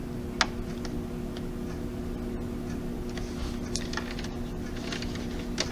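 Scattered light clicks and taps of a stylus on a drawing tablet as lines are drawn, the sharpest about half a second in and more of them in the second half. A steady low electrical hum runs underneath.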